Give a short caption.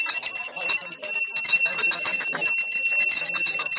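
Small brass pooja hand bell rung continuously during an aarti, a steady high ringing from rapid clapper strikes, with hand claps mixed in.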